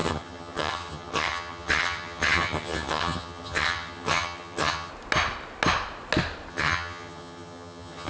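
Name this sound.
tool striking wood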